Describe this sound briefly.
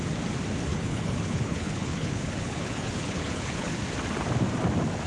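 Heavy, steady rain.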